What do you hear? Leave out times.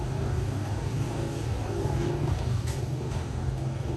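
Steady low mechanical hum, with a few faint ticks.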